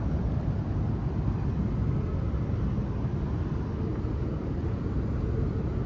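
Steady low rumble of city street background noise, with no distinct events standing out.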